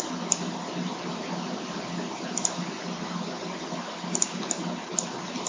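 Computer mouse buttons clicking, a scattering of short sharp clicks at irregular spacing, some in quick pairs, over a steady low hum of room and microphone noise.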